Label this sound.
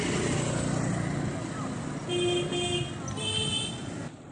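vehicle horn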